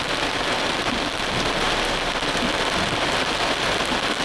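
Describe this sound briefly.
Heavy rain falling on a car's roof and windshield, heard from inside the car as a dense, steady hiss.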